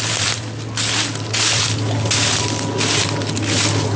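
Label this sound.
footsteps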